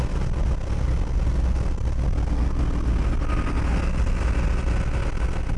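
Steady low road and engine rumble of a car driving along an expressway, heard from inside the cabin.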